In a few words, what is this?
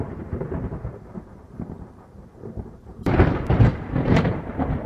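thunder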